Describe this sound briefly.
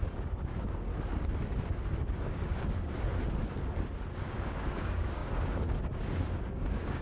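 Wind buffeting the microphone of a bike-mounted camera on a fast road-bike descent.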